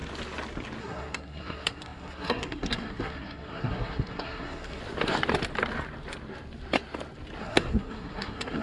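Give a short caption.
Mountain bike rolling over rough rock, with frequent sharp clicks and knocks from the tyres and bike over a steady low rumble.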